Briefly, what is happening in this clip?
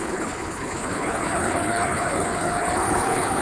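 Electric ducted fan of a ZOHD Delta Strike RC jet whining in flight over a steady hiss.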